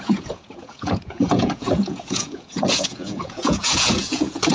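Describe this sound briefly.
Irregular knocks and thuds on a small boat's deck with rustling of waterproof clothing, as anglers move about and bring a caught fish aboard.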